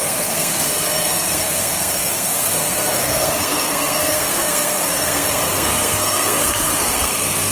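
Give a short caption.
Miele S7210 upright vacuum cleaner soft-starting.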